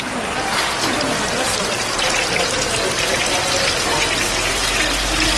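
Hot oil sizzling steadily in a deep fryer around battered fritters, with a wire whisk sloshing through a bowl of thick batter.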